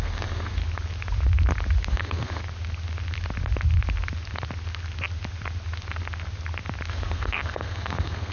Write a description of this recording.
Hydrophone recording in ditch of frozen water